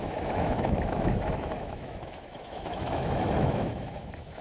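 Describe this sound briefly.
Wind rushing over a body-worn action camera's microphone and skis hissing and scraping on groomed snow during a downhill run.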